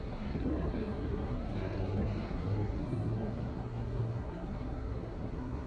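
Road traffic: a steady low rumble of cars idling and creeping through an intersection, with a car passing close by. It gets slightly louder about one and a half seconds in.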